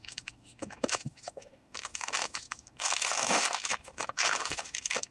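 Crinkly wrapper of a baseball card pack being torn open and crumpled. It starts with faint scattered clicks, then comes in several crackly bursts from about two seconds in.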